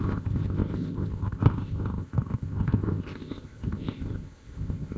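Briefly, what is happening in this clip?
Domestic cat purring close by while being stroked, a low purr that swells and fades in a steady cycle with each breath.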